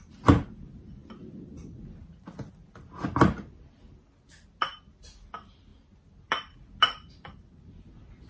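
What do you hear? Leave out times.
Plastic rice paddle knocking and scraping against a mini rice cooker's inner pot and a china bowl as cooked rice is scooped out: scattered sharp clacks, some with a short ringing clink.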